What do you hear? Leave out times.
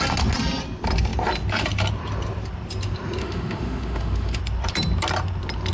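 Small metal parts of a rear drum brake, its springs, shoes and linkage, clinking and rattling as they are worked into place by hand.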